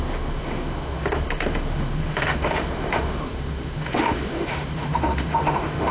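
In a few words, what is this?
clamp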